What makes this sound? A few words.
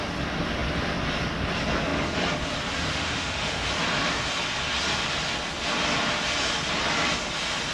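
hammer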